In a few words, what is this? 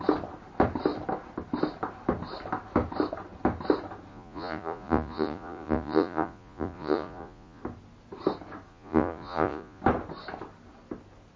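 pressure sprayer pump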